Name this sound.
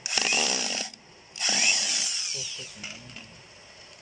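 electric drill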